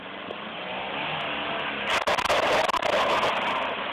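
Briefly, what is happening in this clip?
Peugeot 306 accelerating away and passing close by.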